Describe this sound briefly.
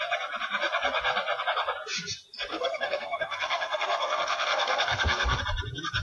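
A pen scribbled rapidly back and forth on paper, shading in an area of a drawing, in three long spells with short pauses between them.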